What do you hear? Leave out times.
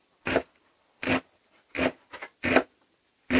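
Kitchen knife slicing green onions on a cutting board.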